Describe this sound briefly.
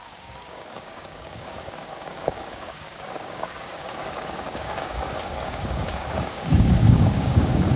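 Heavy downpour falling steadily on roofs, trees and wet ground.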